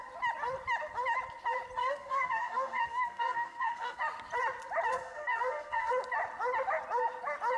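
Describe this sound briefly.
Hunting hounds giving tongue in the chase.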